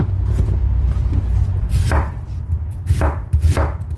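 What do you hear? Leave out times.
Kitchen knife chopping onion and cabbage on a wooden cutting board.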